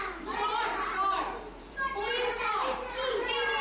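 Young children's voices speaking, several at once, high-pitched and continuous.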